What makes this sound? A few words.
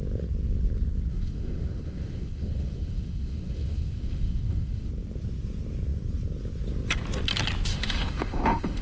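cat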